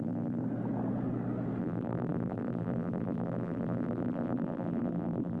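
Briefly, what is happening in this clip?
Car engine running steadily, its low drone shifting slightly in pitch now and then.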